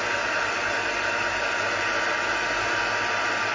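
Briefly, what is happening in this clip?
Handheld embossing heat gun running steadily, its fan blowing with a thin steady whine, as it heats and melts embossing powder on a stamped card.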